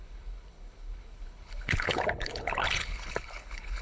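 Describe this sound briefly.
River water splashing and sloshing against a camera held at the waterline.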